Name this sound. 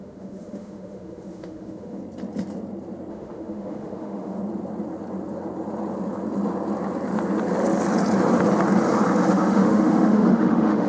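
miniature train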